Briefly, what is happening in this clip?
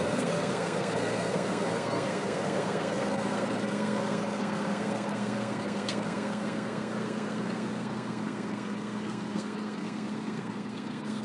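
New Holland tractor's diesel engine running steadily under load while pulling a reversible plough through the soil.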